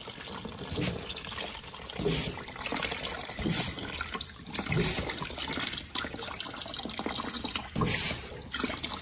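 Water gushing from the end of a drain hose onto a mesh net and into a plastic tub, in repeated surges. It is water and loose sediment from an electric water heater tank being drained by shots of compressed air.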